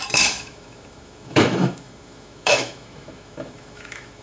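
Three sharp clinks of glass and stainless-steel bar tools: a lump of ice tipped from a cocktail glass into a metal shaker tin, then the glass and the shaker's strainer top handled and knocked together as the shaker is put together.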